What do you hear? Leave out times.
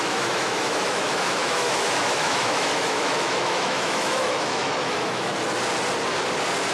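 Several dirt late model race cars' V8 engines running together on a dirt oval, a steady loud din whose pitch slowly rises and falls.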